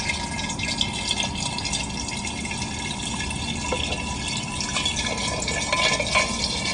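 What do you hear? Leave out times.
Water pouring into a glass jar over sticks of binchotan charcoal, splashing and bubbling.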